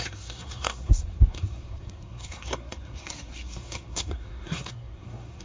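Baseball trading cards being handled and laid down on a table: scattered soft slides and light clicks, with two low knocks about a second in.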